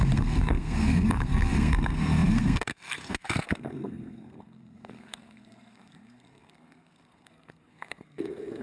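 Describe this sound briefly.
Jet ski engine running hard through swell, its note rising and falling, with rushing wind and water noise on the camera.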